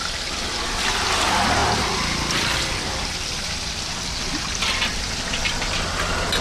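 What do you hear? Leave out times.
Water sloshing and trickling in a steel bowl as dressed quail pieces are washed by hand.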